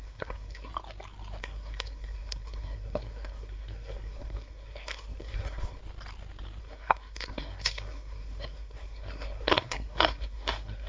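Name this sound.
chewing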